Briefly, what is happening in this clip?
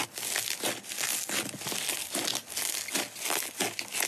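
Slime worked by hand, in three short clips. First come wet squelches and drips as clear slime is squeezed in a bowl of water.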